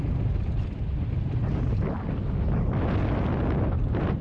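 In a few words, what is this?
wind noise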